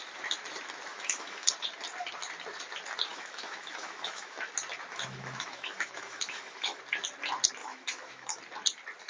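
Audience applauding, many separate claps heard at once.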